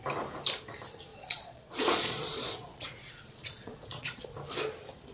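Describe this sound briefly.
Wet, irregular squelching and smacking of people eating rice and curry with their hands: fingers mashing and scooping rice on steel plates, with mouth and chewing sounds.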